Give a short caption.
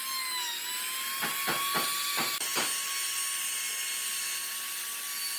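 Makita trim router running at a steady high whine as it cuts across an epoxy-and-wood tabletop.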